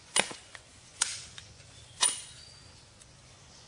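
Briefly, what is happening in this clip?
Machete chopping into a wooden stake.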